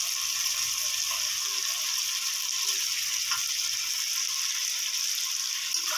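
Masala frying in hot oil in a pan, a steady sizzle, with a few light clicks of a metal spatula against the pan as pieces of fried hilsa are laid in.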